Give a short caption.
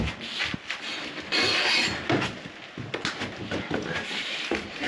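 Footsteps, scuffs and creaks of people going down a staircase and through an abandoned house.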